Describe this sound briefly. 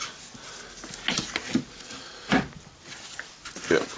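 Metal power-tool housings handled and fitted together on a wooden workbench.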